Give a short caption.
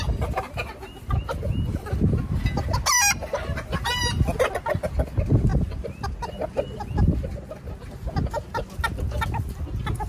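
Backyard chickens clucking, with roosters crowing at intervals, over the low rustle and thumps of someone walking on dirt.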